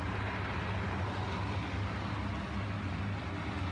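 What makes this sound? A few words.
exhaust fan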